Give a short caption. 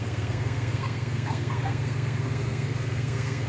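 An engine running steadily, a low even drone with a fast regular pulse. Faint short calls from the chickens now and then.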